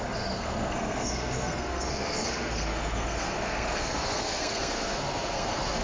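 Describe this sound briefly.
Outdoor city ambience: a steady hum of traffic.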